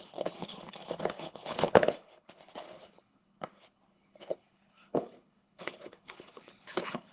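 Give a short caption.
Cardboard packaging and paper leaflets handled on a wooden table: rustling, sliding and scraping of cardboard, broken by sharp taps and knocks as box parts are set down.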